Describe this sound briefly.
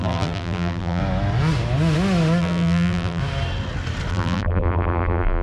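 Off-road dirt bike engines running and revving as riders race through a tight dirt corner one after another.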